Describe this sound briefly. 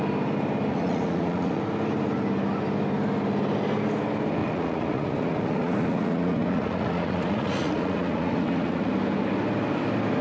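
Small fishing boat's diesel engine running in the lock, a loud, steady low drone.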